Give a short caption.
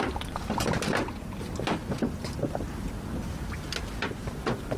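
Knocks and clicks of a camera tripod carrying a camera with a long lens being set down and handled on a plank platform.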